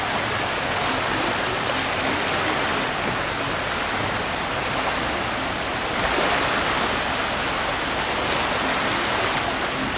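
Steady rushing hiss of wind and small surf at the water's edge, with no distinct events; it gets a little louder about six seconds in.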